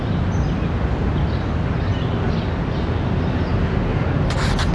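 Steady room ambience with a low hum and faint bird chirps, then a pen scratching on notebook paper in a few quick strokes near the end, as an entry is written in a shop's credit ledger.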